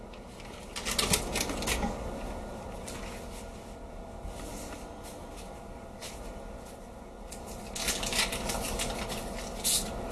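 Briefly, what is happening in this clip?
Paper wrapper of a softened stick of butter crinkling and rustling in irregular bursts as it is peeled off.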